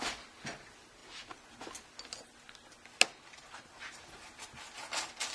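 Plastic pry pick scraping and clicking along the seam of a Kindle Fire HD's back cover as it is worked around the edges. Irregular short clicks and scrapes, with one sharp click about three seconds in.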